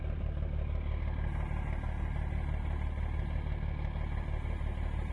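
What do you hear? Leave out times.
Scania truck's diesel engine idling steadily.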